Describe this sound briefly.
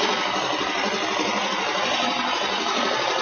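Loud, steady street noise of a crowded procession, with a mechanical, engine-like running sound and rattling mixed in.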